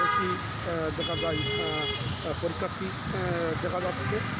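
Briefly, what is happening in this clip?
Street traffic with two vehicle horn blasts over people's voices.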